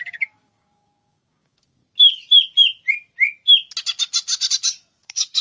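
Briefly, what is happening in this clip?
Cucak ijo (green leafbird) singing loudly: long, rapid, high-pitched phrases of fast chattering notes around a held whistled note.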